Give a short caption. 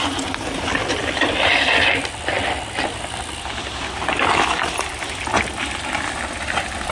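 Mountain bike tyres crunching and rattling over loose, rocky ground.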